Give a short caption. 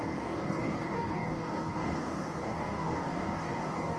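Tobu Railway electric train running steadily at speed, heard from inside the front car: a continuous rumble of wheels on rail with steady whining tones over it.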